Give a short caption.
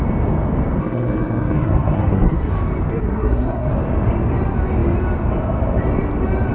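Steady low rumble of a Las Vegas Monorail car in motion, heard from inside the cabin.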